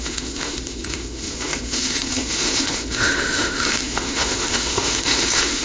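Package wrapping being opened by hand: paper and plastic crinkling and rustling, with some tearing. The crackles get louder, with the crispest ones near the end.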